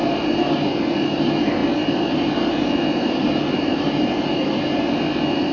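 Steady mechanical room hum with a faint high whine over it.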